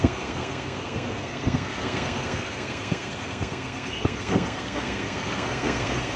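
Steady mechanical hum and hiss of a phone-screen separator machine running, with a few light knocks and taps from work on the phone clamped on it.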